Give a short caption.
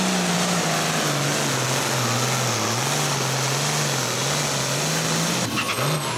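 Turbocharged 466 cubic inch diesel of a Ford 9600 hot farm pulling tractor at full throttle under the sled.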